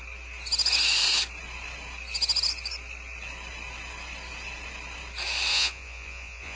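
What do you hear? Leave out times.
Barn owl nestlings giving hoarse, hissing begging calls: about a dozen short rasps at irregular intervals.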